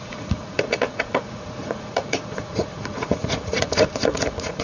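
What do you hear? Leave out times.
Small irregular clicks and taps of a precision screwdriver and fingers working tiny screws out of a tablet's speaker mounting.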